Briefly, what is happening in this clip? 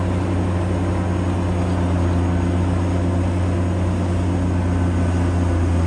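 Caterpillar D9T bulldozer's diesel engine running hard with a steady, deep note.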